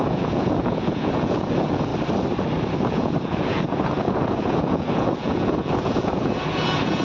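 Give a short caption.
Steady, loud running noise of a vehicle crossing a bridge, mixed with wind buffeting the microphone.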